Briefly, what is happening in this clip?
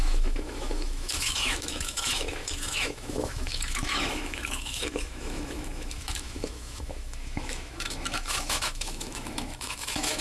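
Close-miked chewing and crunching of a mouthful of powdery packed ice, a steady run of small crackles and crunches.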